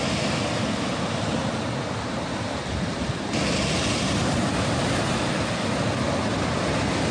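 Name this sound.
ocean waves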